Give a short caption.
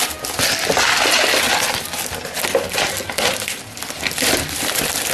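Thin plastic shrink film being torn and peeled off a paper instant-noodle cup, crinkling and crackling irregularly as the cup is turned in the hands.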